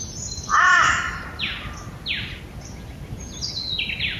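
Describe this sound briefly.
Forest dawn chorus: many birds giving short, quick, falling whistled notes.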